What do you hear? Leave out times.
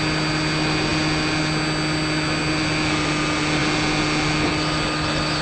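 Skywalker X5 flying wing's electric motor and pusher propeller running at a steady hum, with wind rushing past the onboard camera.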